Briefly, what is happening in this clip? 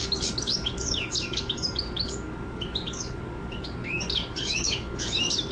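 Six-month-old European goldfinch singing.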